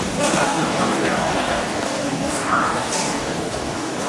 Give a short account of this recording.
idling at Tegel airport, main hall, while waiting for arrival